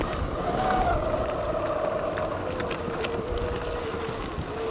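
Sur-Ron electric dirt bike's motor whining as it rides, its pitch drifting slightly lower, with wind rumbling on the microphone and a few scattered clicks.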